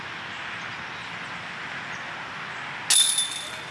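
A disc striking a metal disc golf basket about three seconds in: one sharp clank with a brief metallic ring. Steady outdoor background noise runs under it.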